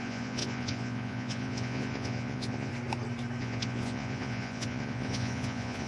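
A steady machine hum with a low tone, with faint, scattered crisp clicks of chewing on crunchy water apple (tambis).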